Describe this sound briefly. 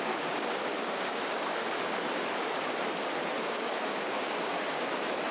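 Fast river rapids rushing over rocks: a steady, unbroken whitewater rush.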